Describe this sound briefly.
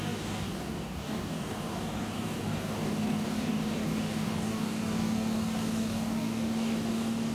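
Bus engine drone and road rumble heard from inside the front of a moving coach at highway speed.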